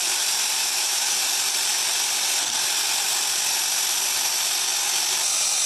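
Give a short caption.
Electric drill running loud and steady at constant speed, its bit boring into a broken bolt in a cast-iron truck engine cylinder head.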